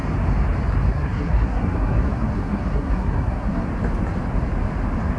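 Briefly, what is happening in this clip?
Steady low rumble of outdoor ambience with distant road traffic, and a few faint clicks.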